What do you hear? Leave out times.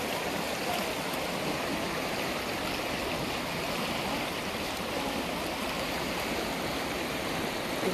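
Steady, even rush of a fast-flowing river and waterfall, water running continuously with no breaks.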